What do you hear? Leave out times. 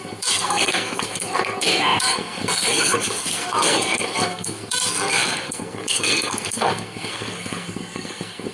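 Metal spatula scraping and clinking against an aluminium kadai while stirring a thick curry, in faint, irregular strokes.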